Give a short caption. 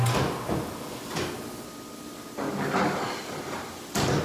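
Kitchen oven door clicking open and shut as a baking pan is put in.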